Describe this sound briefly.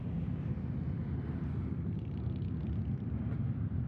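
Steady low rumble of highway traffic, motorcycles among it, with a few faint passing sweeps.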